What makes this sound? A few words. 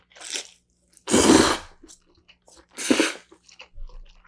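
noodle slurping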